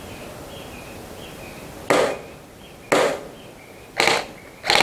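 Airsoft gunshots: single sharp cracks about two and three seconds in, then a quick pair and a short rapid burst of several shots about a second apart near the end.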